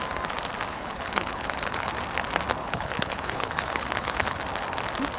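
Steady rain falling, with many small, sharp drop ticks over an even hiss.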